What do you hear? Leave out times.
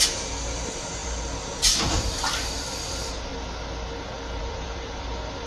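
Stainless steel toilet in a Long Island Rail Road M7 railcar going through its flush cycle: short hisses.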